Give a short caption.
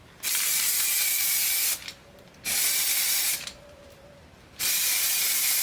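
Aerosol can of heat-resistant spray paint: a short spell of rattling, typical of the can being shaken.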